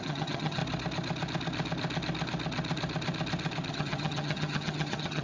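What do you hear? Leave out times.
Homemade tin-can Stirling engine running steadily at just under 500 RPM, belted to a small generator that adds little drag.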